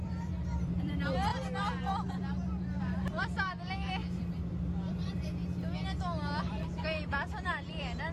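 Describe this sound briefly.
Passenger bus interior: the engine's steady low drone runs under passengers' chatter.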